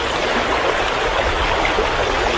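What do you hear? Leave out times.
River water lapping and moving steadily along the bank, an even watery rush with no breaks, with a few faint high chirps here and there.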